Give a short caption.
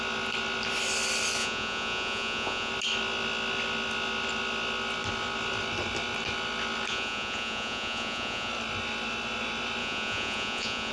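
Steady faint hum in a small room with quiet eating noises over it: a few sharp clicks and several short bursts of chewing and mouth sounds.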